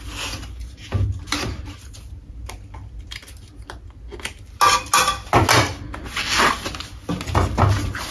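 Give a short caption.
Gloved hands rubbing and handling PVC outer wrap tape on a pipe.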